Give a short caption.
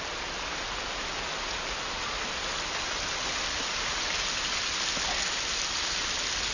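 Steady rush of running water from a small mountain stream, heard close.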